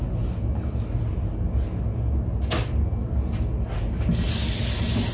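Kitchen tap turned on about four seconds in, water running steadily into the sink for hand-washing. Before it, faint handling noises and a single click over a low hum.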